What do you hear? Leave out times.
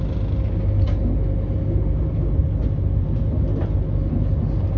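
Diesel multiple-unit train heard from inside the carriage.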